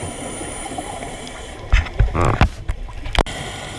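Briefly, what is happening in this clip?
Scuba diver breathing through a regulator, heard underwater: a short high hiss on each inhale.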